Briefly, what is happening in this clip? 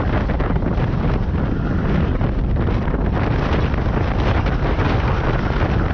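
Peterbilt tractor's diesel engine pulling a loaded lowboy trailer.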